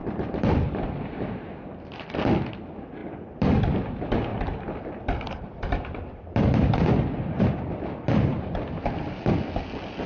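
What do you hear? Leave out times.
Aerial fireworks display.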